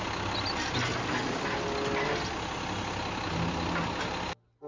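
Automated side-loader garbage truck's engine running while its hydraulic arm whines, lifting a wheeled trash cart and tipping it into the hopper, with a few knocks from the cart and the falling trash. The sound cuts off suddenly near the end.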